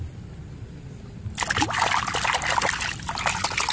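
Shallow water splashed and sloshed by a hand swishing a plastic toy animal through it, starting about one and a half seconds in.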